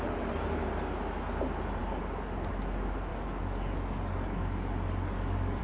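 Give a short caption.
Class 175 diesel multiple unit running into the station, its low engine drone growing steadily louder as it approaches and draws alongside.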